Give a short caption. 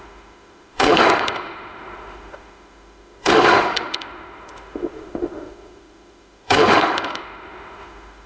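Bersa Thunder .380 ACP pistol being fired in slow, deliberate single shots.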